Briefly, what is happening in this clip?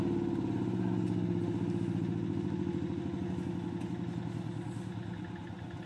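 Small walk-behind double-drum road roller compacting fresh asphalt, its engine running steadily.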